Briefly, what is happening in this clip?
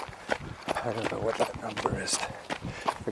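A runner's steady footfalls on a path, in a continuous even rhythm, with his breathing and a few low muttered words close to the microphone.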